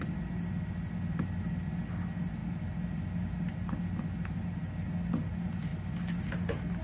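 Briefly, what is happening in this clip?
Utility knife cutting a small hole through a packing-tape-reinforced polypropylene banner laid on cardboard: a few scattered sharp clicks.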